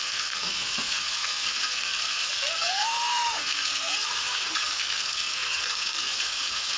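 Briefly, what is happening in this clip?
Steady rushing hiss of water running down a fibreglass water slide flume.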